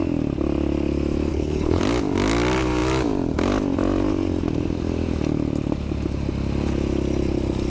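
Yamaha Raptor 700 ATV's single-cylinder four-stroke engine running. About one and a half seconds in it revs up and down a few times with a rush of noise, then settles to a steady low speed near the end.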